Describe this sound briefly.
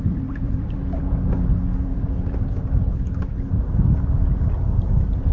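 Wind rumbling hard on the microphone aboard a bass boat, with a faint steady hum from the boat's electric trolling motor underneath.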